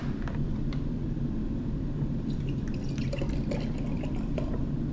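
Bowel-prep solution poured from a plastic gallon jug into a glass jar, splashing as the jar fills, over a steady low hum. A sharp click right at the start as the jug is opened.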